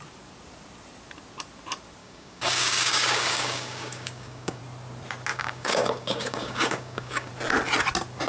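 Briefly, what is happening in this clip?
Cardboard box being unpacked.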